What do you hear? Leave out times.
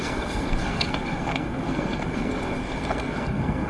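Close-miked chewing of a mouthful of bread dipped in butter chicken gravy. Small mouth clicks come now and then.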